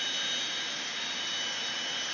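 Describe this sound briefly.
Textron Scorpion's twin turbofan jet engines running on the ground: a steady high-pitched whine over a rushing hiss.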